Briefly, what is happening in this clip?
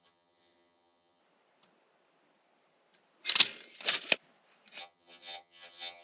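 Angle grinder cutting through the bottom of a steel boat-trailer support leg.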